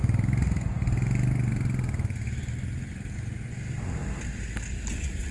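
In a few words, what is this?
motorcycle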